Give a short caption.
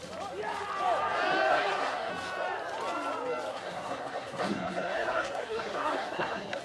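Several voices talking and calling over one another at once: crowd chatter.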